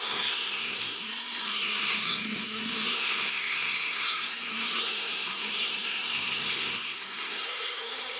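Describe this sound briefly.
Table saw ripping long wooden strips faced with HPL laminate.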